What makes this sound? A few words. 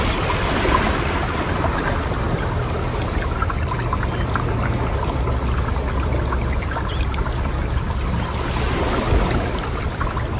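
surf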